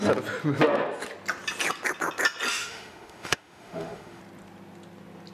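Cutlery clinking and scraping on plates as food is served at a table, busiest in the first half. A single sharp click a little past halfway, then only a steady low hum.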